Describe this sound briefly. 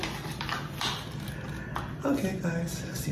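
Crinkling of a clear plastic gift bag and a folded paper slip being handled, drawn out and unfolded: a string of short, sharp crackles.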